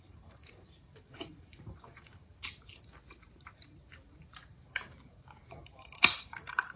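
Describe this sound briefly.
Close-up mukbang eating sounds: chewing and mouth smacking on seafood-boil food such as snow crab and shrimp, with scattered small clicks.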